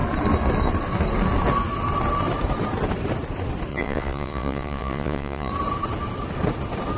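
Wind rushing over the microphone of a Juiced Scorpion X e-bike riding at speed, with the electric hub motor's faint steady whine above it.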